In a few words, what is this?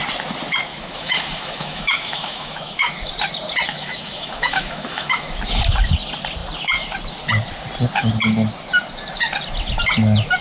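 animal calls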